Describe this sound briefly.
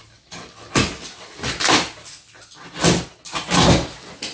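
Packing tape on a cardboard box being slit with a box cutter and torn off, a string of short scraping rips with pauses between them, as the cardboard flaps start to come free.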